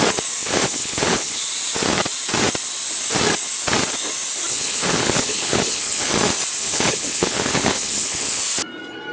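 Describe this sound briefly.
Steel hammer striking steel bicycle frame tube ends in a series of ringing metallic blows.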